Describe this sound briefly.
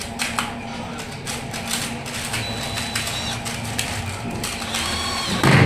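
Small clicks and taps of screws and a cordless drill being handled on a laminated table panel while fitting metal bracket connectors.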